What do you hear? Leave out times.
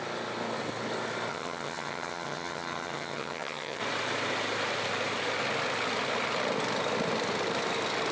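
John Deere two-stage snowblower's engine running steadily under load as its auger churns through heavy, wet slush.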